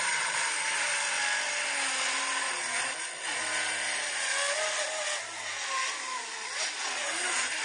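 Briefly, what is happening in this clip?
Milwaukee M12 Fuel brushless 5-3/8-inch cordless circular saw ripping a pine 2x8 lengthwise. The motor's pitch wavers as it works under load, and the sound dips briefly a few times as the cut pauses. It is a slow, hard rip for this small saw.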